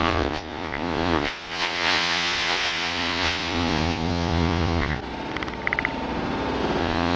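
Wind buffeting the microphone: a loud, gusting rumble with hiss. It starts suddenly.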